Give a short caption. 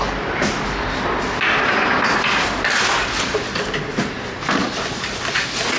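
Plastic protective wrap being pulled and crumpled off a new motorcycle, crinkling and rustling in several short bursts.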